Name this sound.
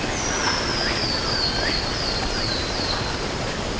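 waterfall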